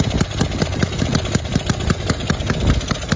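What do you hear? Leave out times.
A veteran single-cylinder air-cooled motorcycle engine idling.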